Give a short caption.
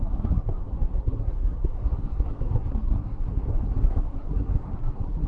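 Riding a Royal Enfield Himalayan motorcycle at speed: wind buffeting the microphone.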